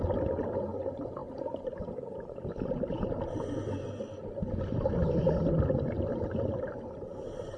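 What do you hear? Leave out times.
Scuba divers breathing through regulators, heard underwater.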